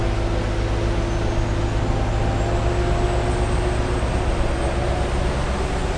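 Heuliez GX 317 GNV city bus's compressed-natural-gas engine running steadily with a constant drone. A faint high whine comes in about a second in, rises slightly in pitch and fades out near the end.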